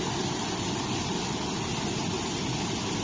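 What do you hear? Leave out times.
Steady rush of water pouring over a small weir of concrete blocks.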